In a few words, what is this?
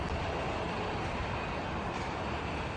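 traffic noise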